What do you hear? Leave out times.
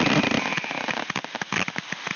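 Fireworks finale going off at close range.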